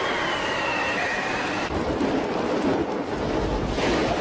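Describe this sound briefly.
Loud, steady roar of a violent storm: strong wind and heavy rain.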